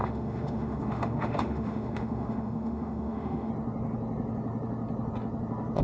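A steady low hum with light clicks and taps from fishing gear being handled in a kayak, and one sharp knock about six seconds in.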